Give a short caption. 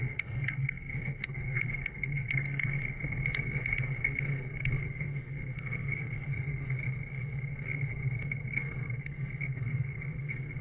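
Steady hum and hiss of a road bicycle riding on pavement, picked up by a handlebar-mounted camera.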